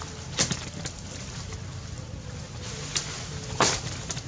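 A few short, sharp clicks and snaps, the loudest near the end, over a steady background hiss with a faint steady hum.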